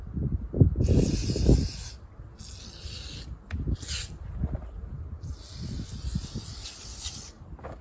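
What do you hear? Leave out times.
Aerosol spray can hissing in about five bursts.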